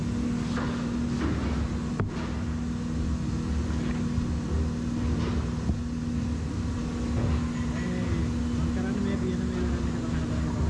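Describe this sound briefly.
Steady hum and drone of factory machinery in a plastic bucket plant, with scattered clicks and knocks of plastic parts being handled on a work table.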